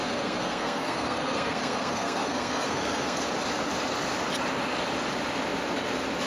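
Steady rushing noise at a constant level, with a few faint clicks near the end and no distinct hoofbeats.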